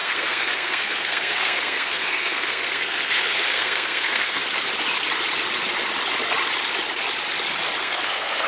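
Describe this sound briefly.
Thousands of young desi magur (walking catfish) splashing and churning the surface of a shallow tank in a feeding frenzy on scattered feed pellets.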